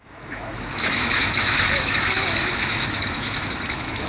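City street ambience fading in at the start: a steady low traffic rumble with the voices of passers-by, and a thin high whine running through the middle.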